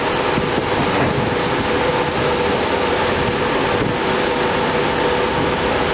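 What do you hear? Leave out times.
The car ferry MV Caledonian Isles under way: a steady drone of the ship's machinery with a constant hum, under an even rush of air and passing water.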